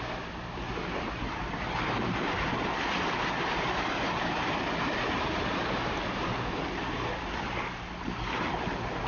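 Ocean surf: waves breaking and washing up the beach in a steady wash of noise that swells about one and a half seconds in and eases near the end.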